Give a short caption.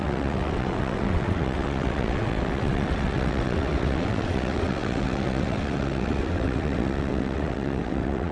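Sea surf breaking and washing up a sandy beach: a steady rush of waves, swelling slightly a few times.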